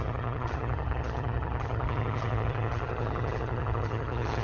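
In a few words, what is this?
motorcycle engine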